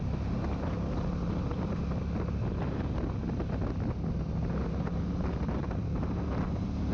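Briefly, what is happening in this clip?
KTM motorcycle engine with wind rushing over the onboard microphone, first running at a steady cruise.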